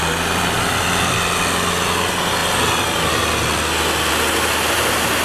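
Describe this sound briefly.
Diesel farm tractor engine running steadily under load while its rear rotavator churns through a flooded, muddy rice paddy. The engine note shifts in pitch a few times.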